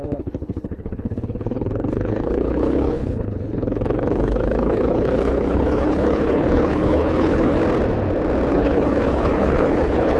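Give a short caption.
Yamaha XT600 single-cylinder four-stroke engine pulling away and accelerating through the gears.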